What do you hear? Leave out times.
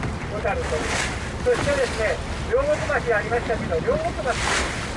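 Steady low rumble of a boat running on a river, heard from aboard, with water and wind noise.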